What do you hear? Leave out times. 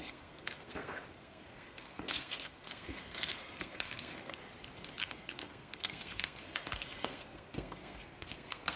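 A sheet of white origami paper rustling and crackling as hands fold and crease it, with many short, irregular, crisp creasing swipes.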